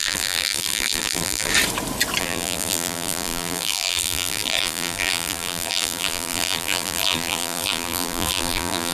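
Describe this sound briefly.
Close-up crunching bites and chewing of crispy breaded fried chicken.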